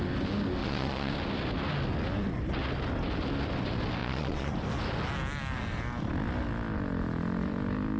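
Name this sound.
motorcycle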